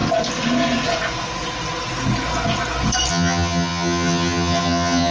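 1994 Orion Jupiter toilet tank refilling after a flush: water runs in through the fill valve as a steady rushing hiss with a faint steady whistle.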